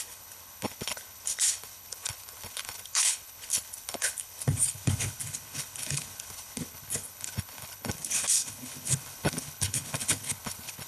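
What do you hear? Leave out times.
A thin metal tool clicking and scratching against the plastic edge of a smartphone as it is worked open by hand.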